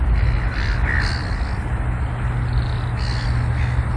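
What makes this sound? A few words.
raven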